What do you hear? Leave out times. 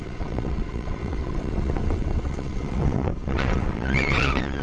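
Wind buffeting the microphone of a phone filming from a moving two-wheeler, over the steady rumble of the bike and its tyres on the road.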